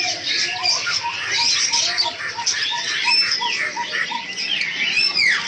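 Many caged birds calling at once in a bird market: overlapping chirps, squawks and whistled notes. One bird repeats a short note about three times a second from about half a second in until past the middle.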